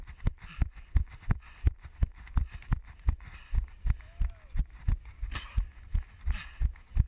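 Running footfalls on a dirt track, heard as steady low thuds about three a second through a head-mounted camera.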